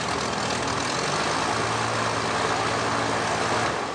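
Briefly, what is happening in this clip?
Skybolt biplane's engine running with its propeller turning.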